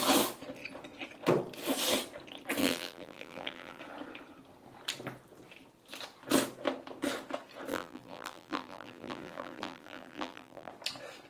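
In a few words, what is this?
slurping noodles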